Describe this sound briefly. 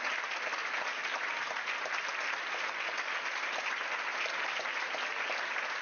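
Audience applauding steadily: dense, even clapping from many hands.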